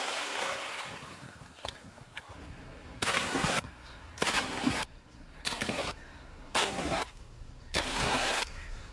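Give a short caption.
A boy jumping into a swimming pool.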